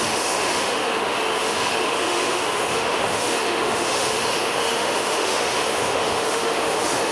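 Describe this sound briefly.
Coupled E5 Hayabusa and E6 Komachi Shinkansen train pulling out of the platform and gathering speed past the listener. It makes a continuous rushing of wheels and running gear.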